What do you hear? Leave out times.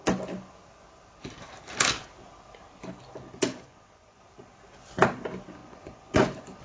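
K'nex plastic rods and connectors clicking as they are snapped together by hand: a handful of sharp, separate clicks at uneven intervals.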